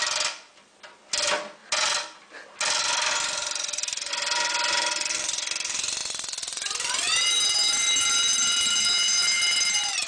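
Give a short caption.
Wind-up mechanical alarm bell ringing underwater. First a few single strikes with short rings.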